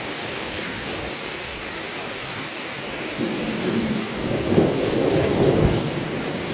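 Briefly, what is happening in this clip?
Rain falling steadily.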